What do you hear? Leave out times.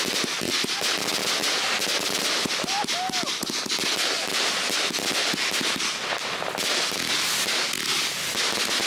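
Fireworks barrage: a rapid, unbroken string of bangs and crackling as aerial shells and crackling stars burst overhead in quick succession.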